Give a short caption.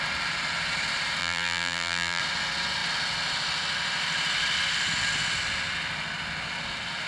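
New Holland 8360 tractor running steadily as it pulls a Joskin slurry tanker spreading slurry, under a steady hiss.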